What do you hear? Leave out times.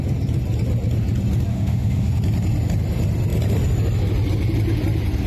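A vehicle engine running steadily close by.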